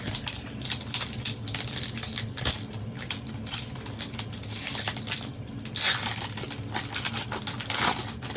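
Foil trading-card pack wrappers crinkling and being torn open by hand: a run of short crackles, with a few longer rips about four and a half, five and a half and seven and a half seconds in.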